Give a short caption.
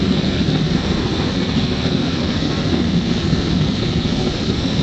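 Shay geared steam locomotives working hard upgrade: a steady, loud run of exhaust and train running noise, heard from an open passenger car.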